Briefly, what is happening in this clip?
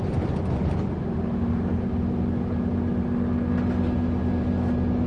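Scania OmniCity single-decker bus heard from inside its passenger cabin, its five-cylinder diesel engine running steadily as it drives along.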